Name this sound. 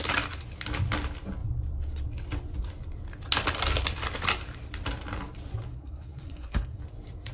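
shuffling cards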